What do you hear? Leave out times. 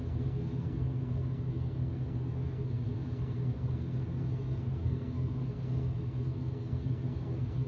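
Steady drone of an ATR 42-600's twin Pratt & Whitney PW127M turboprop engines and six-bladed propellers, heard from inside the cabin: a strong low hum with higher tones above it.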